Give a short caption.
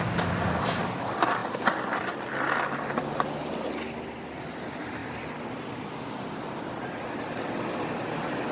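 Road traffic passing: cars and trucks go by.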